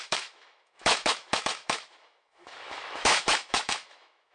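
A handgun fired in rapid strings during a timed stage: about a dozen sharp shots in quick bursts of two to five, with short pauses between the bursts.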